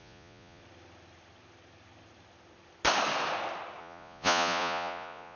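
Three shots from a Ruger LCP .380 Auto pocket pistol, about a second and a half apart. Each is a sharp crack that rings out over about a second.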